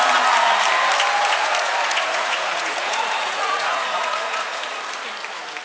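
Large audience applauding, with a few voices calling out over the clapping; the applause slowly fades.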